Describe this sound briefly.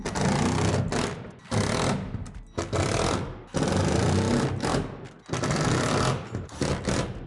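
Cordless impact driver driving screws through a plastic shed gable, in a string of short bursts of rapid hammering with brief pauses between them as it moves from screw to screw.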